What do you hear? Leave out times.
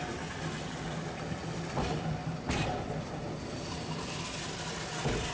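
A Randen (Keifuku Electric Railroad) tram car running at low speed in the station, its motors and wheels rumbling steadily, with knocks and clicks from the wheels on the rails.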